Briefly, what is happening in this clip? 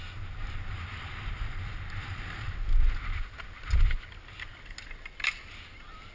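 Wheels rolling over skate-park concrete: a steady low rumble, broken by about five sharp knocks as the wheels hit joints, ledges or landings.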